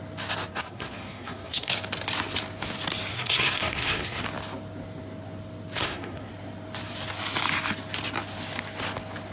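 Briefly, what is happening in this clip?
Paper pages of a handmade junk journal being turned and handled: irregular bursts of rustling and crinkling, with a few sharp taps.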